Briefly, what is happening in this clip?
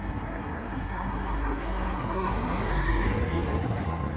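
Road traffic: cars passing one after another, each swelling and fading with a low engine and tyre rumble.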